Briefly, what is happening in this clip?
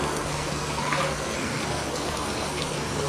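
Steady rushing noise like running water, with a low steady hum under it.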